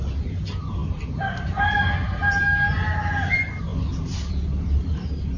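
A rooster crowing once: a single long call of about two seconds, starting about a second in, over a steady low rumble.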